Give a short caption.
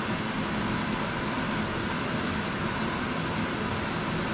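Steady hum and rush of a ventilation unit moving air, even in level, with no knocks or clicks.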